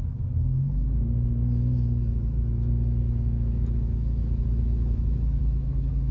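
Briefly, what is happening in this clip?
Car engine and road rumble heard from inside the cabin while driving, steady and low.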